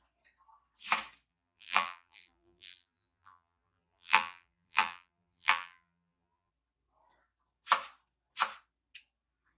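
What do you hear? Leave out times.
Kitchen knife chopping ginger on a wooden cutting board: separate sharp knocks of the blade through the food onto the board, spaced irregularly.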